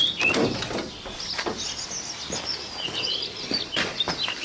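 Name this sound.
bird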